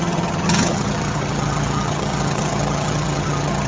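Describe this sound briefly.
A few light clicks.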